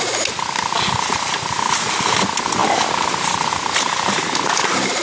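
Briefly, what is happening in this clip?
Small camcorder lens motor whirring as the lens zooms in.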